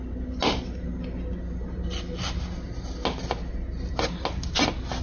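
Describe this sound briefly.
Handheld vegetable peeler scraping strips of skin off a ripe mango, in short irregular strokes, with a few sharper clicks now and then.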